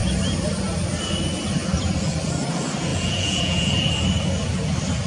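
Steady low background rumble, with three faint short high chirps at the start and a faint thin high whistle held for about a second and a half around the middle.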